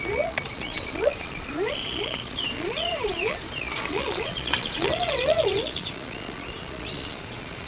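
Birds chirping and trilling in high, fast runs, mixed with repeated lower calls that rise or waver up and down in pitch about twice a second. The calling dies away about two-thirds of the way through.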